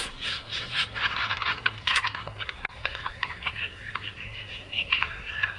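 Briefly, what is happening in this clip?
Small spinning reel being cranked.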